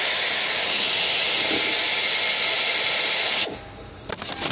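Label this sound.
air tool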